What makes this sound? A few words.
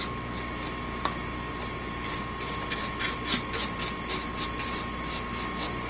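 scrubbing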